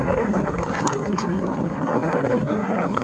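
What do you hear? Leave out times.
Steady, loud roar of jet engine noise mixed with gusty wind buffeting the camera's built-in microphone.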